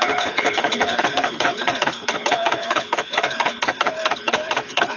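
Quick, irregular wooden knocking of a dalang's cempala against the wayang puppet chest, with Balinese gender wayang metallophone notes ringing behind it.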